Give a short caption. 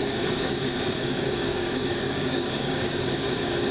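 A steady, unchanging mechanical drone with a low hum and a hiss on top, like a fan or motor running.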